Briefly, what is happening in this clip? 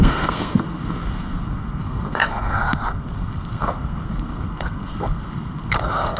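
Small camp wood stove and enamel pot being worked: scattered clicks and scrapes of a spoon stirring thick porridge and of sticks being fed to the stove.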